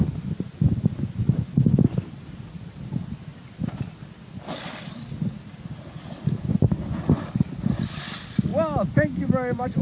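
Oyster shells sliding and clattering out of a tipped plastic bin onto a pile of shells, in two brief rushes, one about halfway and one near the end, with a sharp knock between them.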